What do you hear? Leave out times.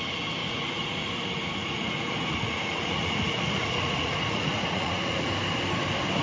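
Class 345 electric multiple unit running, its traction motors giving a steady whine over wheel-on-rail rumble, gradually growing louder.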